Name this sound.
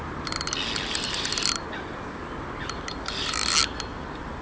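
fishing reel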